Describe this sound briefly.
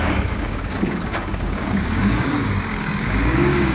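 Small cargo truck's engine running under load and revved up and back down several times.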